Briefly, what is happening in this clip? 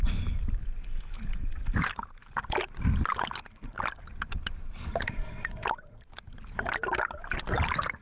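Muffled water sloshing and gurgling recorded underwater, with many sharp clicks and knocks scattered throughout.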